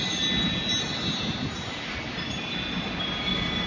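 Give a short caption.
Porch wind chimes ringing on and on in gusty storm wind, their tones layered over a steady rush of wind.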